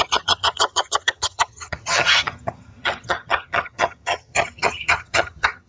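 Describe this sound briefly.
Knife slicing red onion and tomatoes on a wooden chopping board.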